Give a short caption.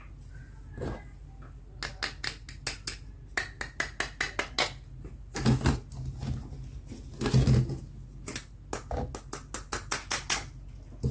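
Hollow plastic toy food and toy kitchen pieces clicking and knocking together as they are handled and dropped into a plastic basket. There are runs of quick light clicks and a few louder knocks.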